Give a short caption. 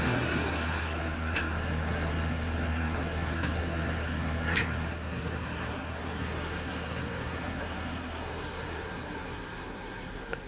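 Timberjack forestry machine's diesel engine idling steadily.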